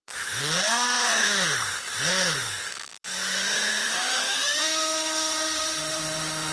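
Electric motor and propeller of an HK Skipper RC flying boat: two quick throttle blips with the whine rising and falling, then after a short break the whine climbs and settles into a steady high pitch as the model runs under power across the water.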